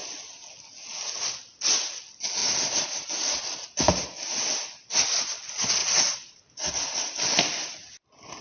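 Rustling and crinkling of a thin white cover being pulled over and tucked around a bowl of bread dough so the dough can rise. It comes in irregular bursts with short pauses, with a dull knock of handling about four seconds in and another near seven and a half seconds.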